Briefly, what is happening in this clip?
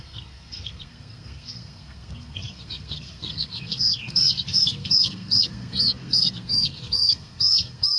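Young chicks peeping.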